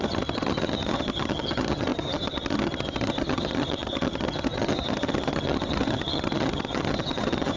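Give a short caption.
Aerial fireworks display in a dense barrage: rapid, continuous bangs and crackling from many shells bursting at once. Through the first two-thirds, short high whistles repeat over the barrage.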